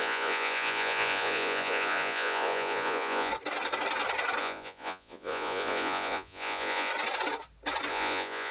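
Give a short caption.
Bench belt sander running with a wood neck blank pressed against the belt, removing stock from its underside.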